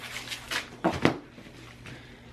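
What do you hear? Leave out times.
Gift packaging, wrapping and plastic, rustling and crinkling as a small present is pulled open by hand.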